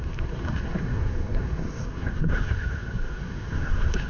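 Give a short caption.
Seawater sloshing and splashing around an action camera at the surface as a person wades chest-deep.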